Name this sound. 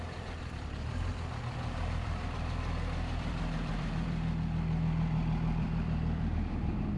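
truck engine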